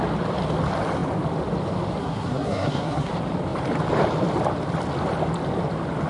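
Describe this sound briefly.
Wind rushing over the microphone and the wash of the sea, with a low steady drone underneath.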